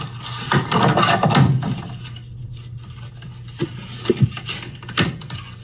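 Clear plastic clamshell packaging and a cardboard backing card being handled as a handheld electrical tester is pulled out: crackling and clicking for about the first two seconds, then a few scattered clicks and taps.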